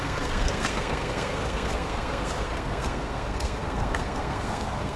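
Steady low rumble of street traffic, with faint light clicks about twice a second.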